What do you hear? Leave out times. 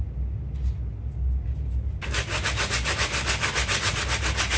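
Power-tool wire wheel scrubbing a piece of oak. The motor hums steadily with light, scattered scratches and clicks.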